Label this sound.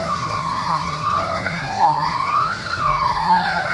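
siren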